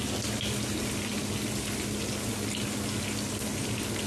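Chopped onion and garlic sizzling in hot oil in a frying pan, a steady hiss with scattered small pops and crackles. A steady low hum runs underneath.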